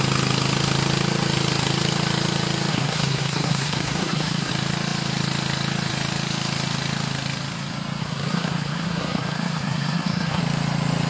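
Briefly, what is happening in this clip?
Honda GXV160 single-cylinder 160cc four-stroke engine of a Max Truck power barrow running steadily.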